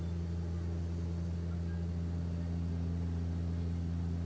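Airliner cabin noise during the climb after takeoff: the engines droning with a steady low hum of constant pitch over a hiss of rushing air.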